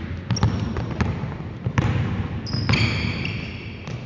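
Basketball dribbled on a hardwood gym floor, about five bounces. Sneakers squeak on the court about two-thirds of the way through.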